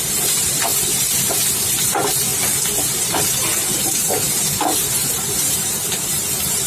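Sliced onions and green chillies sizzling in hot oil in a non-stick frying pan, stirred with a wooden spatula that knocks and scrapes against the pan at irregular moments.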